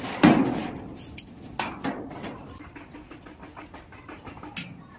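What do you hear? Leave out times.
Steel plates of a boat hull clanking as they are handled and leaned on.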